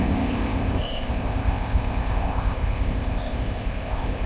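Engines of a school bus and a small goods truck moving slowly past at close range, a steady low rumble.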